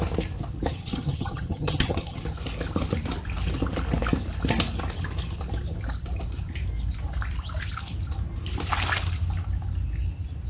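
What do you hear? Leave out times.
Scattered splashes and wet slaps in shallow muddy water as fish are grabbed by hand, over a constant low rumble.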